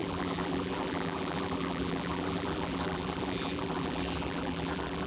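Steady rushing noise of water pouring over a low dam's spillway.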